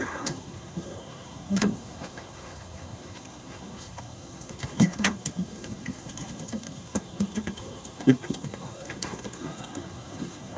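Scattered light clicks and knocks of hands handling a jigging line and fishing gear, with a few sharper knocks about one and a half, four and a half and seven and a half seconds in.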